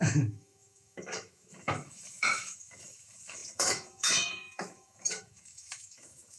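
Metal spatula clinking and scraping against a stainless steel wok while stirring sliced onion. The strokes are irregular, about a dozen in all, and a few ring briefly.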